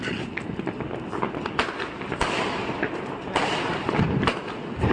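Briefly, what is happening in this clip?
A 160-shot aerial firework cake firing, its shells going off one after another in a rapid, irregular series of bangs.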